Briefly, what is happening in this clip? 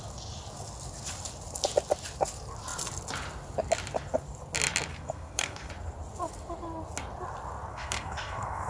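Backyard hens and a rooster clucking quietly a few times while they scratch and peck through dry leaf litter, with scattered sharp clicks and rustles from their feet and beaks.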